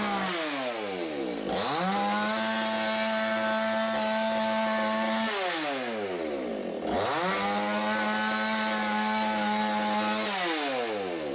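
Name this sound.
chainsaw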